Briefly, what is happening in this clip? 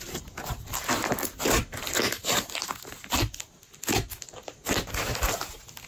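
Hands squeezing, poking and pulling apart a large lump of glossy slime, giving irregular sticky crackles and small clicking pops in clusters, with a couple of brief pauses.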